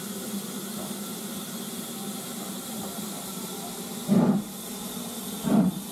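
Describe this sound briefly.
BR Standard Class 4MT 2-6-0 steam locomotive starting a train.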